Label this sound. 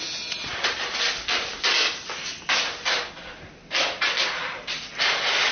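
handling noise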